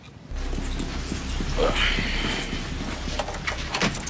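A steady low rumble with a quick, irregular patter of knocks and clicks, starting suddenly about half a second in, with a brief faint voice near the middle.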